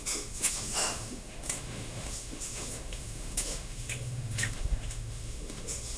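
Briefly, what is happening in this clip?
Eating chicken pizza by hand: irregular soft clicks and crackles of chewing and of the slice being torn and touched against the plate.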